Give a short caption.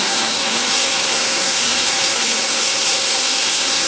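Bench belt sander running with a wood neck blank pressed against the belt, removing stock from its underside.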